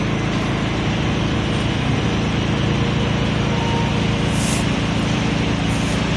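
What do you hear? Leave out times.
Motor vehicle engine idling.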